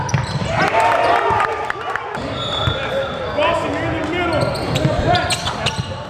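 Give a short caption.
Live basketball game sound in a large gym: the ball dribbling and bouncing on the hardwood court, sharp impacts, and indistinct shouting from players and people courtside.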